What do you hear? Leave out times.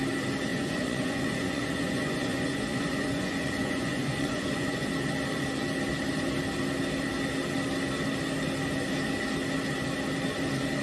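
Pet grooming stand dryer running steadily: a constant fan-and-motor whir with a steady low hum.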